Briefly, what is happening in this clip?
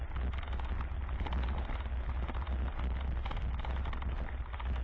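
Mountain bike rolling over a rough dirt road: a dense, fast, irregular clatter and rattle from the bike on the bumpy surface, with wind buffeting the microphone as a steady low rumble.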